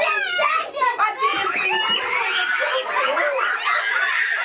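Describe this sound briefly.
Young children's voices shouting and calling out excitedly over one another, high-pitched and overlapping.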